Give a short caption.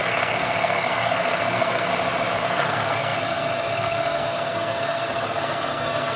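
Milling machine spindle running a milling cutter through a finishing pass in thick aluminium plate: a steady machining hum with a whine.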